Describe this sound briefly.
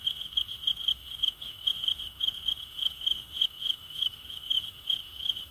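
An insect, cricket-like, chirping steadily.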